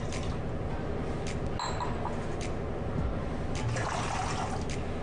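Water pouring in a steady stream into a metal pan, splashing as it fills the bottom. A short ringing clink about two seconds in.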